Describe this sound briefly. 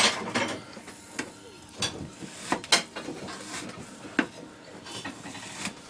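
Kitchen knife cutting through minced meat and knocking on a wooden cutting board, sharp knocks at irregular intervals.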